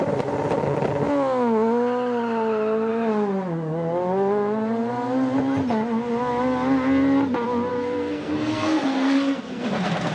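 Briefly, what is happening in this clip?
Peugeot 306 Maxi Kit Car's naturally aspirated 2.0-litre four-cylinder rally engine driven hard, its revs climbing high and dropping back again and again through gear changes and lifts off the throttle.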